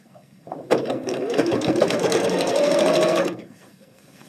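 Janome sewing machine stitching for about two and a half seconds, a fast even clatter of needle strokes with the motor whine rising a little in pitch, then stopping about a second before the end. It is running a top stitch along the edge of a cotton bag.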